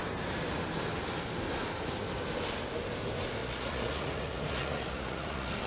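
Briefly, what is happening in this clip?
Jet engines of a Boeing 747 on landing approach.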